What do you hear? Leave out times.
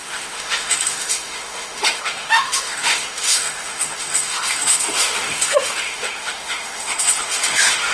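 Two dogs play-fighting: scuffling and short clicks of paws and jaws.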